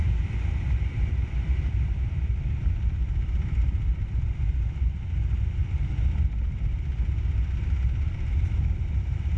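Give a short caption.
Steady low rumble of road and wind noise at a bumper-mounted action camera on a moving car: tyres on tarmac and wind buffeting the microphone.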